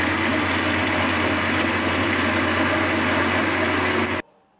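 Electric blender (mixer grinder) running at full speed, blending ice cream, ice cubes and soft drink into a smooth drink, with a steady motor hum under a loud churning noise; it starts suddenly and stops suddenly about four seconds in.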